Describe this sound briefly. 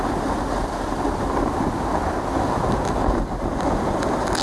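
Steady rushing noise of skiing downhill: skis sliding over groomed, packed snow, mixed with wind on the microphone.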